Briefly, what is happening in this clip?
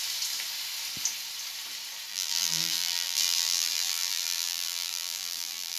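Egg-and-cornflour-coated soya chunks sizzling as they deep-fry in hot oil in a kadai.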